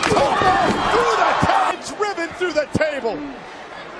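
A wrestler diving from the top rope crashes down onto an opponent lying on a table, one loud crack about a third of a second in. An arena crowd roars right after, and excited voices shout over it until the roar drops off about two seconds in.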